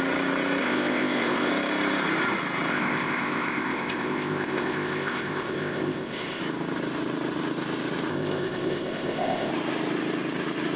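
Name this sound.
engine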